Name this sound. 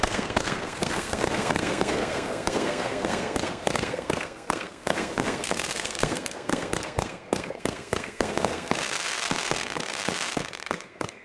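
firework battery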